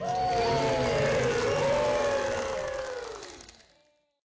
cheering sound
using Voice Recorder on Samsung Galaxy Note 9 record my own voice.
then mix them using Audacity.
cheer, cheering, clap, clapping, glad, positive, reaction, win